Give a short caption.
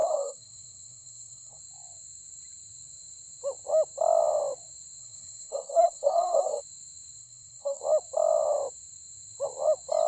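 Spotted dove cooing.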